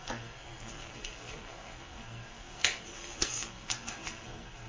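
Trading card being slid into a rigid plastic top loader: a handful of light plastic scrapes and clicks, mostly in the second half, over a steady background hiss.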